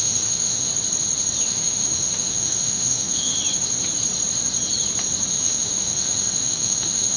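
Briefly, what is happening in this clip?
Insects trilling steadily in two high, unbroken tones.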